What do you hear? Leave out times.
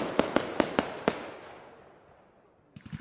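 Fireworks display: a quick volley of sharp bangs from bursting aerial shells, echoing and fading away.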